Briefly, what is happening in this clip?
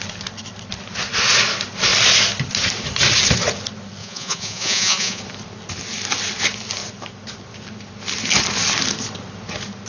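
Paper and plastic packaging handled and rustled, crinkling in irregular bursts with a couple of sharp clicks.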